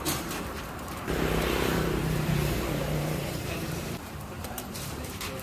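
Street-side flat-top griddle cooking with a few light metal spatula clicks. A low, pitched drone swells in about a second in and fades after a couple of seconds.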